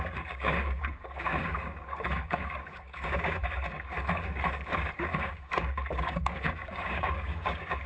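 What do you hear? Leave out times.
Water rushing and splashing against the hull of an Optimist dinghy under sail, over a steady low rumble of wind buffeting the hull-mounted GoPro's microphone.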